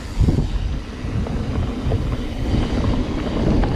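Mountain bike rolling along a dirt trail, with low wind rumble on the microphone, tyre noise and a few knocks and rattles from the bike. It grows louder from about a second in as the bike picks up speed.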